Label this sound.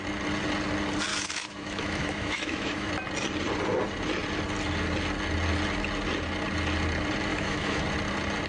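cracker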